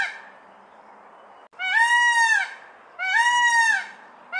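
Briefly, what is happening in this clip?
Peacock calling.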